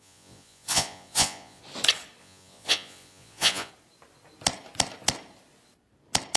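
About a dozen sharp percussive hits from the demo video's soundtrack, played over the room's speakers, with a quick cluster of hits near the end.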